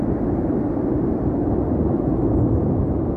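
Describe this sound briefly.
F-15 Eagle fighter jet's twin turbofan engines passing low overhead.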